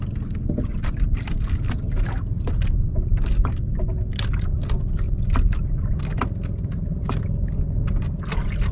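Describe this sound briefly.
Sea water lapping and splashing against the hull of a small drifting outrigger boat, many small irregular splashes over a steady low rumble.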